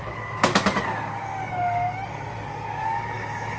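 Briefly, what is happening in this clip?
Off-road Jeep's differential whining, its pitch wavering up and down over a steady low hum.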